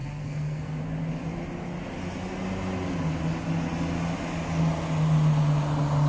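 A motor vehicle's engine hum, with road noise, growing steadily louder as it approaches.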